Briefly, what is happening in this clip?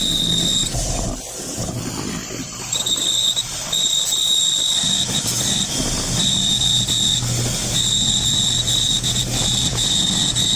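A machine tool cutting a thick 6061 aluminium plate.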